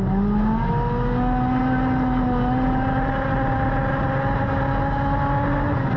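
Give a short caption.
Dirt-track race car's engine heard from inside the cockpit, running hard at racing speed. Its pitch climbs on the straights and drops off into each turn, over and over as the car laps.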